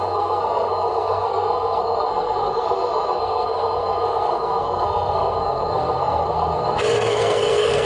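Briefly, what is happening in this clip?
Huina RC dump truck's electric drive motor and gearbox whining steadily as its rear tandem wheels spin in sand.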